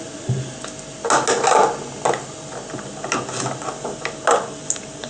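Short clicks and scrapes of small kit pieces handled against a thin plastic packaging tray: a paintbrush set down into its slot and a glue tube picked up. Several separate clicks, the loudest cluster about one and a half seconds in.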